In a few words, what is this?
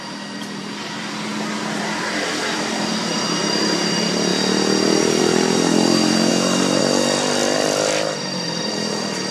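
motor vehicle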